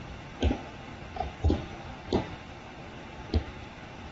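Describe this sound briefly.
Computer mouse button clicking.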